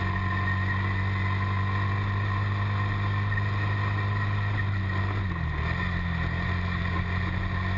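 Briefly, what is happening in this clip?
Single-cylinder quad-bike (ATV) engine running hard at steady revs, easing off and picking back up several times as it climbs a gravel track.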